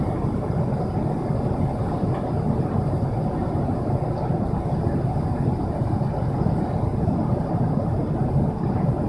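Steady cabin noise of a Boeing 777-300ER airliner in flight: an even, low rumble of engines and airflow.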